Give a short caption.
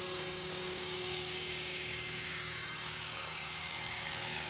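Align T-Rex 500 electric RC helicopter running at flying rotor speed.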